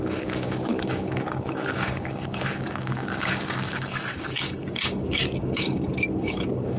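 Steady low drone of a boat's engine out at sea, with irregular crunching and crackling sounds close by, the sharpest a little after halfway.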